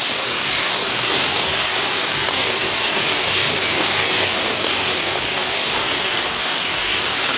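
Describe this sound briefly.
Heavy rain falling on a city street.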